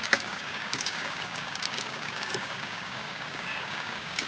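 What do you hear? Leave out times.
Metal spoon stirring crushed ice and star apple pieces in a metal bowl, giving a few sharp clinks over a steady background noise.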